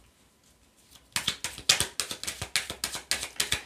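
Deck of oracle cards being shuffled by hand. After a nearly quiet first second and a half, a quick run of card clicks comes at several a second.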